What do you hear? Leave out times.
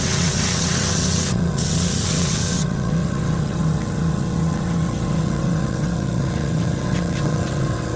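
Gravity-feed airbrush spraying thinned paint.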